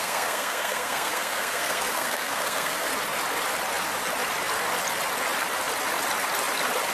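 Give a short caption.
Fast-flowing river water rushing over rocks in a rapid: a steady, even rush of splashing water.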